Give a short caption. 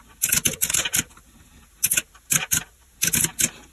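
Keys of a desktop calculator with round, typewriter-style keycaps clicking in quick runs of presses with short pauses between, as a column of figures is punched in and added up.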